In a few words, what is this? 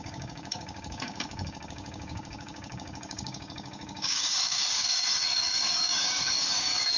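facing tool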